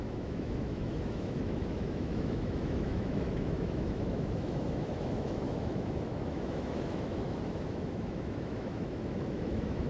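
Steady low rushing noise, swelling and easing gently, with no distinct events in it.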